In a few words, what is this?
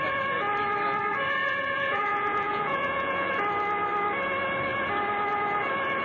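siren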